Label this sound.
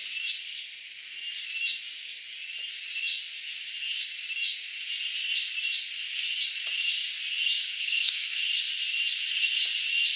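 insects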